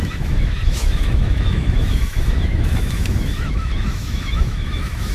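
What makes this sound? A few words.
wind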